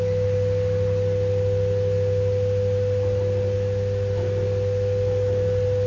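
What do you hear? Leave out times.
A steady pure tone at one unchanging pitch, held without a break over a low steady hum.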